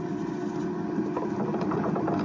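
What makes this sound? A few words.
tool handling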